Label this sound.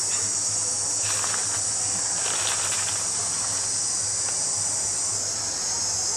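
insects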